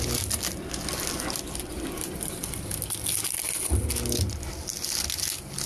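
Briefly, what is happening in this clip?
Panasonic top-load washing machine starting to fill: water rushing in and splashing onto a load of jeans, with irregular crackling and a few brief low hums. The sound starts abruptly.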